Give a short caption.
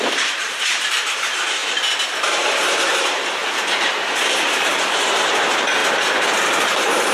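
Freight cars of a CN manifest train, covered hoppers among them, rolling past with their steel wheels clattering on the rails.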